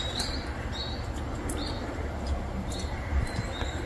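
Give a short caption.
Outdoor ambience.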